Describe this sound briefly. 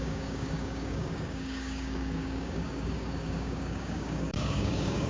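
Concrete being sprayed onto a pool shell: the steady drone of the pumping equipment's engine under the hiss of the spray from the hose nozzle.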